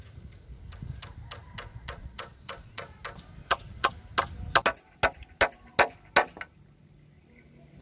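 Hammer striking a nail into a bamboo pole of a frame: a run of about twenty quick blows, roughly three a second, getting louder, stopping about six seconds in.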